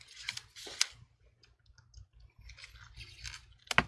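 Gloved fingers working a laptop's battery cable connector free from the motherboard: small plastic clicks and rustling, with a few sharp clicks in the first second and another near the end.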